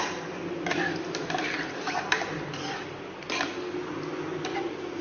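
Steel ladle stirring thick spinach gravy with grated coconut in a pressure cooker pot: wet squelching with several sharp clinks of the ladle against the pot, the loudest just after the start.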